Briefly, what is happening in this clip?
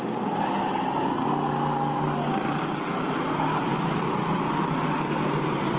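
A pack of Bomber-class stock cars racing on an oval, their engines running loud and steady under throttle.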